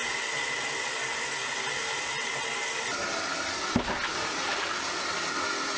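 Wastewater rushing and splashing along the perforated stainless-steel distribution troughs of a small non-electric sewage treatment plant, a steady even rushing, with one short thump about four seconds in.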